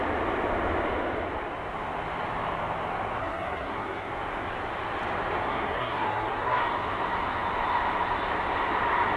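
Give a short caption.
Airbus A340-200's four CFM56 turbofan engines at taxi power.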